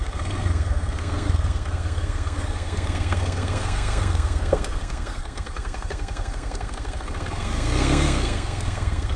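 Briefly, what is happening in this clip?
Motorcycle engine running steadily as the bike is ridden along a rough mountain track.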